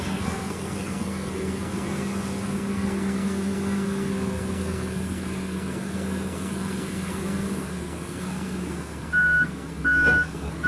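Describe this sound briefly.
Komatsu WA320 wheel loader's diesel engine running steadily as it works a dump truck.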